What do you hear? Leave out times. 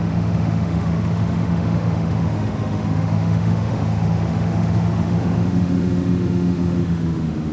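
Fordson Super Dexta's three-cylinder diesel engine running steadily under load while it drives a JF MS5 side-mounted combine harvester.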